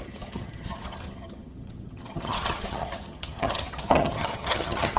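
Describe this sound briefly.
Crinkling, crackling plastic packaging being handled and opened to get soft plastic fishing baits out.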